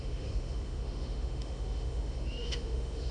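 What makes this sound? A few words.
bird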